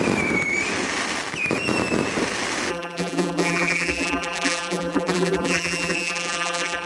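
Multi-shot fireworks cake firing a rapid barrage: a dense run of bangs and crackling. Four short, high whistles sound over it, about every two seconds.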